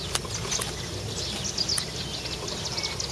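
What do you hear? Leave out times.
Many birds chirping in quick, short calls, over a steady low background rumble.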